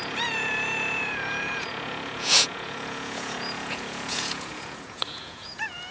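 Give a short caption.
Grey-and-white stray cat meowing for food.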